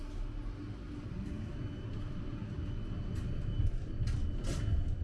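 Tram running, heard from inside the passenger cabin: a low rumble that grows steadily louder, with a few sharp clicks and rattles in the second half.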